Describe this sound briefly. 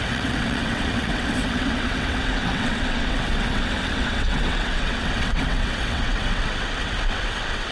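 Steady rush of shallow river rapids.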